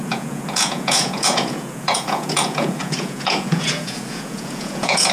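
Metal hand tools clinking and clanking as they are handled, in irregular separate clicks.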